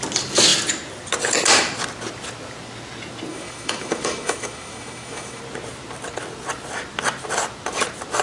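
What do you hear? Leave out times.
Plastic welding helmet being handled and reassembled by hand: scattered light clicks, taps and rubbing of plastic parts as the threaded knob on the side of the shell is turned.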